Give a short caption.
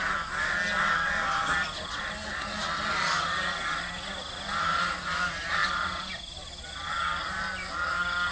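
A flock of domestic geese honking and calling, many short overlapping calls with no break.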